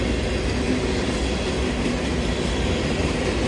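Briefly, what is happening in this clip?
Freight train covered hopper cars rolling past at close range: a steady rolling rumble with wheel clatter on the rails.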